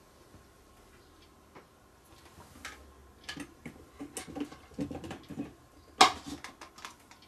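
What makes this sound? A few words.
handling noise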